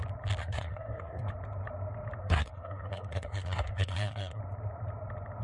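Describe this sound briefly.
Bicycle rolling along a paved road, picked up by a camera mounted on the bike: a steady low rumble with frequent short rattles and knocks as it rides over the road surface.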